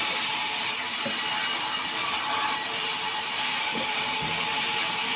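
Large vertical band saw running and cutting lengthwise through a sengon log: a steady, loud, high-pitched hiss and whine from the blade.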